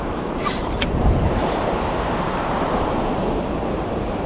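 Steady wind rumble on the microphone over surf washing on wet sand, with a short wet hiss ending in a click about a second in as a lugworm bait pump is worked into the sand.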